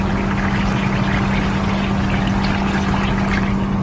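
Chicken pieces cooking in oil and yogurt in a frying pan, a steady sizzle, under a steady low hum.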